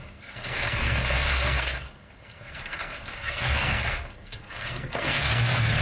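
LEGO Technic 42082 rough-terrain crane model rolled back and forth by hand on a tabletop: plastic wheels and drivetrain whirring and rattling in three pushes. The rear-axle cracking that comes when steering and reversing does not show up.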